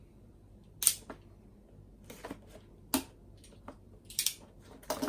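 Packaging being handled as a product is unboxed: scattered sharp clicks and crinkles of plastic and cardboard, loudest about half a second in and again about two and a half seconds in.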